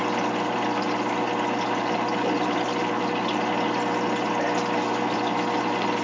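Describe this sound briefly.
Aquarium filter running: a steady wash of moving water with a low, even hum.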